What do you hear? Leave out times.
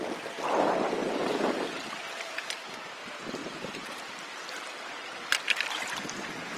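Steady rush of flowing river water.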